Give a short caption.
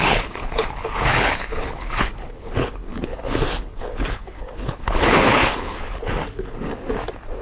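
Close-miked biting and chewing of soft freezer frost: a steady run of squeaky, crunchy bites, one after another.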